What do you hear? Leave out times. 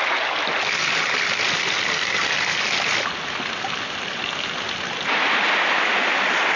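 Running water of a woodland stream, a steady rush heard in several clips cut together, so its loudness and brightness jump at each cut.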